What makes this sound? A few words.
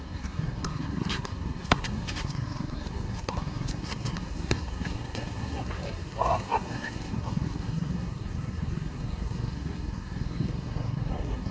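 tennis ball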